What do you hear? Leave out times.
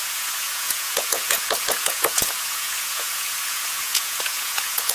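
Hand digging in stony ground: runs of sharp clinks and knocks as steel digging tools strike and scrape against rocks, with short pauses between.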